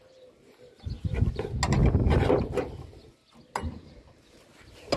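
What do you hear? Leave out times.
Hand tools working on the metal of a John Deere 346 baler's knotter chain drive.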